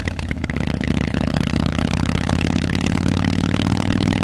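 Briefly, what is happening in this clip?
Harley-Davidson Forty-Eight's air-cooled V-twin running loud through Vance & Hines exhausts under throttle.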